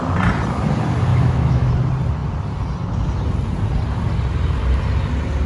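A motor vehicle's engine running, a low steady rumble, from a van on the road.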